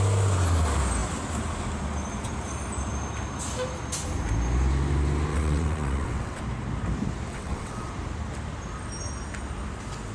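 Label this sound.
heavy vehicle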